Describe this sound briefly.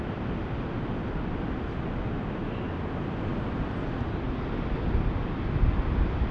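Heavy ocean surf breaking and washing steadily, with wind gusting on the microphone in low rumbles now and then.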